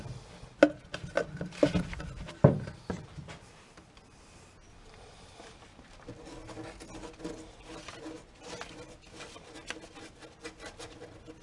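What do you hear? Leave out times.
Paintbrush rubbing and scrubbing rust-treatment paint onto bare, pitted steel inside a car's rear wheel well.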